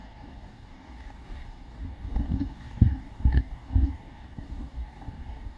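Large waterfall's steady rush of heavy falling water and spray. From about two seconds in, a run of low thumps of buffeting on the microphone cuts through it.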